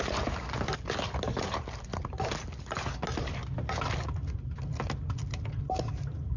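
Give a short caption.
Camp cooking sounds.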